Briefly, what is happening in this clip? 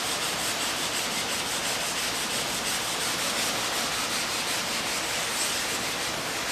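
Hand-sanding a painted canvas: continuous scratchy rubbing strokes over its surface.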